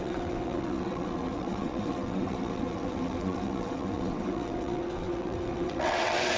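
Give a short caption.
Makita sliding miter saw cutting through a wide plywood panel.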